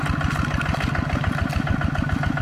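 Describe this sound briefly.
Kubota ZT140 single-cylinder diesel engine of a two-wheel walking tractor running under load with a steady, rapid chugging.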